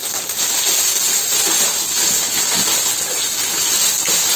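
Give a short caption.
Clear plastic wrapping film crinkling and crackling in small irregular bursts as a child's hands pull and tear it off a large multipack of toilet paper rolls.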